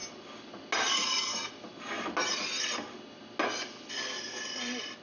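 Chef's knife scraping chopped kale across a cutting board into a soup pot: three rasping strokes, each starting with a sharp knock.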